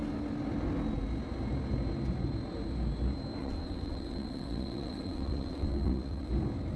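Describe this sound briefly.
Paint disperser (high-speed mixer) motor running steadily, its spinning shaft churning thick white distemper in a drum as powder is added.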